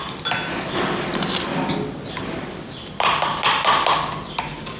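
Small spoon clicking and tapping against a small cup while powder is scooped, with a quick run of four clicks about three seconds in.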